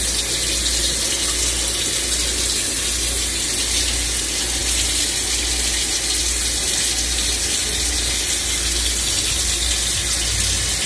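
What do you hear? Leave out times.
Steady rushing noise like running water, with a faint low hum that pulses evenly beneath it.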